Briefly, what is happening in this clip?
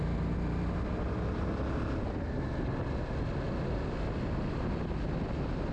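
Yamaha Tracer 700's parallel-twin engine running under way, its pitch rising and falling several times as the rider works the throttle and gears through the bends.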